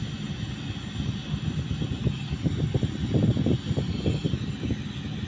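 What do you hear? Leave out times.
Paint-spraying rig running on a pipeline coating job.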